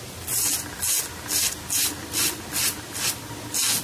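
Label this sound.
safety razor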